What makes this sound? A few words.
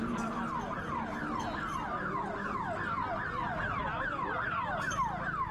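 siren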